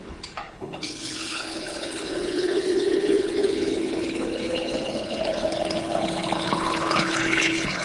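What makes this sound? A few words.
water dispenser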